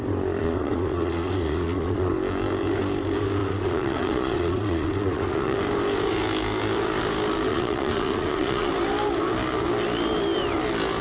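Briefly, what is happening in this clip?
Motorcycle engines running together at a steady high pitch, with no let-up, as the riders circle inside a steel-mesh globe of death.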